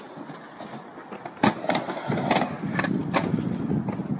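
Skateboard on a wooden ramp: several sharp clacks of the board, then a low rumble of wheels rolling from about halfway in.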